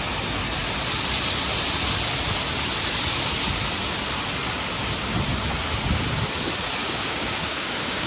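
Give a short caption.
City street traffic noise: a heavy vehicle's engine runs with a low hum over a steady hiss.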